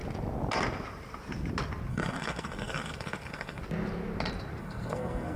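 Skateboard wheels rolling on pavement with sharp board slaps and knocks. Two loud cracks come about one second and two seconds in, the second the loudest.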